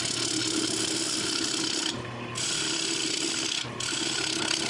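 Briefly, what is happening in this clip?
Jet mini wood lathe running with a steady motor hum while a hand-held turning tool cuts a spinning wooden bowl blank, giving a rough hissing cutting noise. The cutting stops for short moments several times as the tool lifts off the wood, leaving only the hum.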